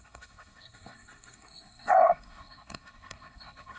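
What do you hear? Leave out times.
Hunting hound whining and yelping at an armadillo's burrow.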